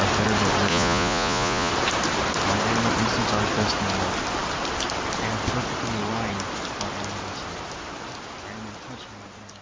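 Recorded rain falling steadily, with scattered sharp raindrop ticks, gradually fading out over the last few seconds and then cutting off.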